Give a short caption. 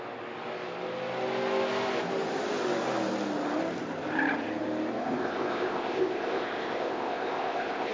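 Dirt late model race cars' V8 engines racing in a pack around a dirt oval.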